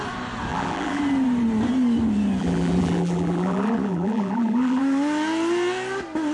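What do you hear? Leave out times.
Rally car flat-six engine at full racing revs passing on a tarmac stage, its pitch climbing, stepping through gear changes, dropping under braking and rising again as it accelerates away.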